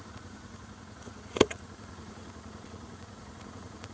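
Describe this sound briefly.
ATV engine idling, a faint low rumble.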